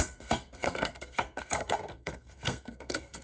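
A deck of tarot cards being shuffled overhand between the hands: an irregular run of sharp card clicks and slaps, a few a second, thinning out near the end.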